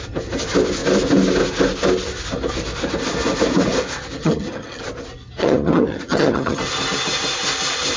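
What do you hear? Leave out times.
Scrubbing pad rasping back and forth over the rusty surface of a Lodge 15¼-inch cast iron fry pan in soapy water, with a knock now and then as the pan shifts in the stainless steel sink.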